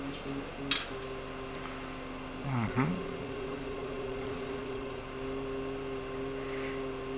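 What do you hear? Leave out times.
A steady hum of a few sustained low tones.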